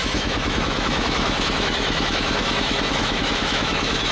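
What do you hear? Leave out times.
Engine of a homemade vehicle-mounted circular sawmill running steadily as its blade rips a waru log lengthwise, with a higher cutting hiss that swells and fades in stretches as the log is pushed through.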